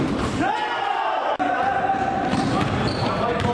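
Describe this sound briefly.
Game sound of a basketball being dribbled and bounced on a gym floor, with players' voices calling out, echoing in a large hall.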